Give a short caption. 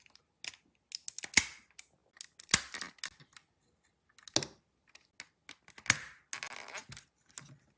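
Hard plastic Lego parts of a brick-built mech clicking, snapping and rattling as they are handled and fitted together by hand. The clicks come in clusters.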